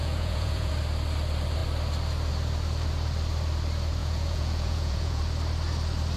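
Paddy thresher machine running steadily: a constant low hum under a dense, even rushing noise.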